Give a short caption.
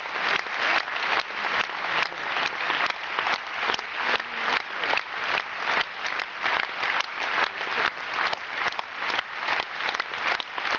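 Concert hall audience applauding, the clapping settling into a steady rhythmic beat in unison.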